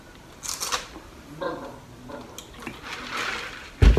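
Sipping through a straw from a large fountain-drink cup, with a short slurp about a second in, then a heavy thump near the end as the cup is set down on the table.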